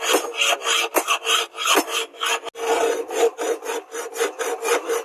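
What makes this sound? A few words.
file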